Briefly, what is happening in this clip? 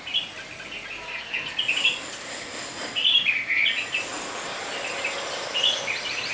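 Red-vented bulbuls giving short, quick chirping calls, scattered irregularly throughout.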